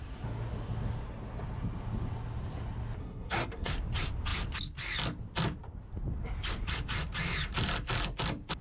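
Quick scraping or rubbing strokes of something worked back and forth on wood by hand, roughly three a second, starting about three and a half seconds in, with a short pause midway.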